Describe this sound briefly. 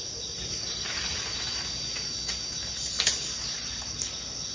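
Steady, high-pitched drone of insects.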